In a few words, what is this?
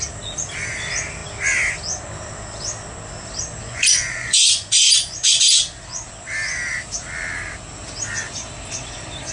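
black francolin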